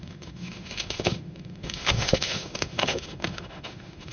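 Airheads candy wrapper crinkling as it is handled, in several short spells of rustling, the longest and loudest about two seconds in.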